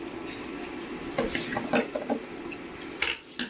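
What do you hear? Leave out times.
Hand tools and pliers clinking against a small steel part while a replacement spring is fitted into the knife-lever assembly.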